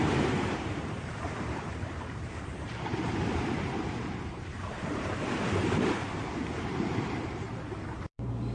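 Small waves breaking and washing up on a sandy beach, the surf swelling and falling back every couple of seconds. Near the end it cuts off abruptly to a low steady hum.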